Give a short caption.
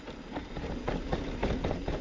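Mountain bike riding a dirt trail: continuous tyre and drivetrain rumble with wind noise on the microphone.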